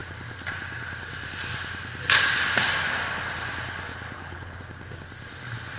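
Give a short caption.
Ice hockey play on an indoor rink: skates scraping and carving the ice.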